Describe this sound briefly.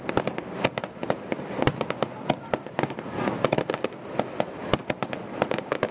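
Aerial firework shells bursting in a rapid, unbroken series of sharp bangs.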